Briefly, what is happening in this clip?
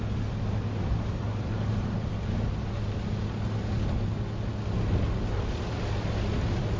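John Deere 9660 STS combine running steadily while harvesting corn, a constant low engine hum under a wide rushing noise of the threshing machinery.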